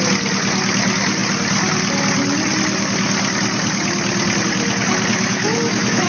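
Wallis autogyro's piston engine, just started by hand-swinging the propeller, running steadily at idle with the pusher propeller spinning.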